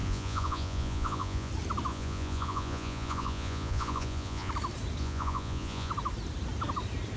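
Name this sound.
animal call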